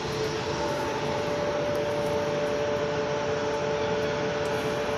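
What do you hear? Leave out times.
Steady machinery drone with two constant hum tones over a wide noise, unchanging throughout.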